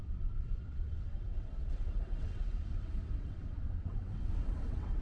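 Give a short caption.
City street traffic: a steady low rumble of passing cars.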